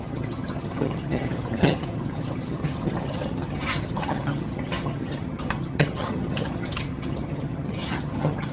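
Wooden spatula stirring thick chicken curry in a pot: faint wet squelches and light, irregular taps against the pot, over a low steady hum.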